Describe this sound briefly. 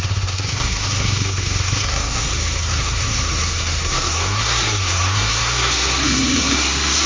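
KTM Duke 390's single-cylinder engine running through its stock exhaust, with the bike in gear on a stand and the rear wheel spinning.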